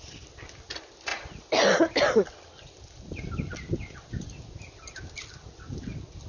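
A person coughing twice in quick succession, about one and a half seconds in.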